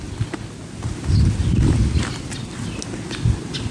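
Footsteps in sandals on a paved driveway: a few soft low thumps and light scuffs and clicks.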